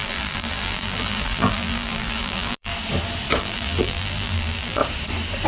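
Chopped onions frying gently in oil in a pan, already golden: a faint sizzle with a few light taps and scrapes of a wooden spoon stirring against the pan.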